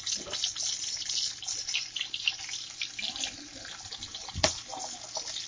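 Corn kernels coated in cornflour sizzling and crackling as they deep-fry in hot oil in an iron kadai, the flame just turned down. There is one sharp click about four and a half seconds in.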